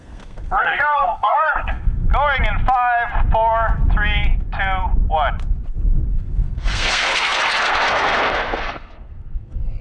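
A run of short rising-and-falling whoops, about two a second, then about seven seconds in a solid-fuel high-power rocket motor lights with a two-second hissing roar that cuts off sharply as the motor burns out.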